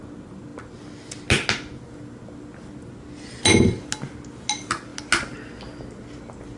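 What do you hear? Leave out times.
Yellow plastic baby spoon tapping and clinking against a plastic suction bowl: scattered sharp knocks.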